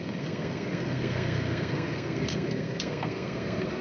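Honda Supra X 125's single-cylinder four-stroke engine running steadily, with several sharp tok-tok knocks in the second half as gears are engaged. The mechanic puts the knocking down to nothing more than a badly adjusted clutch.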